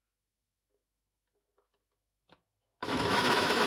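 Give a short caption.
A few light clicks and taps.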